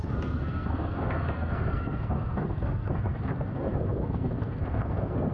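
A motorcycle rolls over the loose wooden planks of a steel truss bridge deck, the boards clattering in a rapid, irregular run under the wheels. Heavy wind buffets the microphone throughout.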